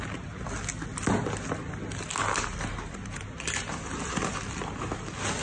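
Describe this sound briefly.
A taped cardboard parcel being torn open by hand, with the bubble wrap inside crinkling: a string of sharp rips and crackles.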